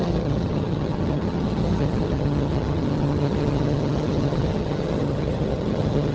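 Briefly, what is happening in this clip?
Steady road and wind noise inside the cabin of a BMW 330d at Autobahn speed, with its straight-six diesel running underneath.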